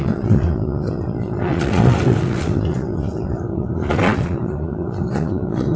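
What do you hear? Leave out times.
Running noise of a ČD Railjet train heard from inside the passenger coach as it pulls away and gathers speed.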